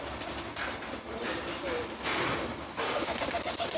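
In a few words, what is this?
pigeon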